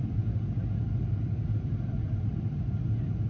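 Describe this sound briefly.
Steady low rumble of a Boeing 777-300ER airliner in flight on approach: engine and airflow noise as heard from inside the cabin, with a faint thin whine running under it.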